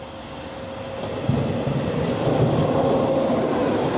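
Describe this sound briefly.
Freight train passing close by.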